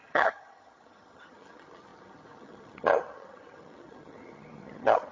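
Dandie Dinmont terriers barking: three short single barks, spaced two to three seconds apart.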